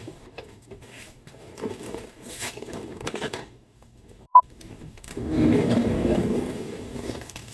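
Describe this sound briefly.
Tools and car parts being handled under a car: scattered clinks, knocks and rattles of metal and plastic.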